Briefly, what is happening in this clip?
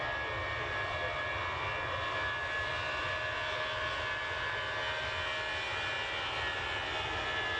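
Jet engines of a KLM Boeing 777 taxiing.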